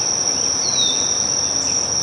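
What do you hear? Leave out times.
A steady, unbroken high-pitched insect trill, with a few short falling chirps over it.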